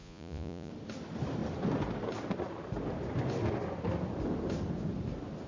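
Thunderstorm: steady heavy rain with deep rolling thunder that swells and fades, loudest about one and a half seconds in and again around three and a half to four and a half seconds in.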